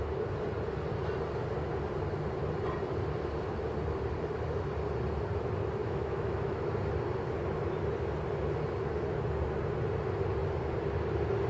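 Steady low rumble with a hum, growing slightly louder near the end.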